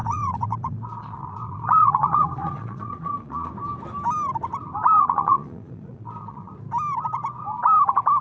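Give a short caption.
Zebra doves (perkutut) cooing, several calls overlapping and answering one another. Their quick, trilling coo phrases go on without a break.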